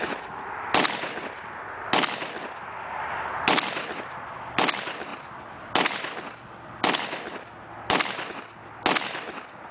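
Israeli Kareen 9mm pistol, a Browning Hi Power clone, firing about ten single shots at a steady pace of roughly one a second. Each shot is followed by a short echo.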